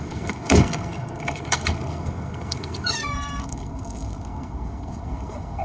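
A door shuts with a loud bang about a second in, followed by a softer click. About three seconds in, a cat meows once, a short high call.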